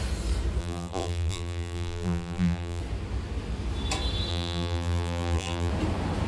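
Serving ladle and vessel clinking as fish curry is ladled onto rice: a handful of short knocks and clinks, one with a brief ring, over a steady low rumble.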